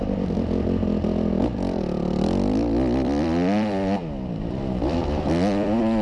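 Motocross bike engine recorded by an onboard camera, the rider working the throttle: the engine pitch rises and falls several times as it revs up and backs off. About four seconds in, the level dips briefly as the throttle closes.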